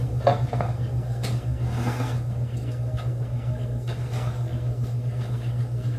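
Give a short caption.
A steady low hum, with a few light knocks and clicks of a glass and dishes on the table as food is served by hand.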